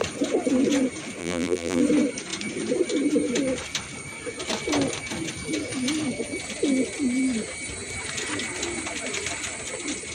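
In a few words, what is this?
pigeon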